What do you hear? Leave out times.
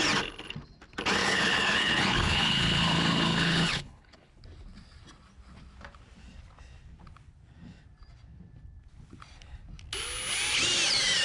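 Power drill with a spade bit boring bolt holes through a wooden door board.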